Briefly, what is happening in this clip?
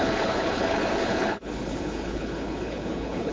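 Steady heavy-vehicle noise, a truck engine and rolling wheels, that changes abruptly several times.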